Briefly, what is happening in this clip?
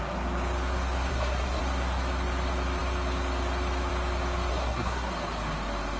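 Crane truck's engine running steadily as it drives the hydraulic crane lifting a boat.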